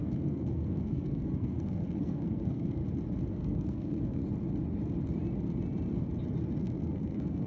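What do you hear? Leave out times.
Cabin noise of a Boeing 737-900 in flight, heard from a window seat over the wing: a steady, low rush of its CFM56 turbofan engines and the airflow along the fuselage.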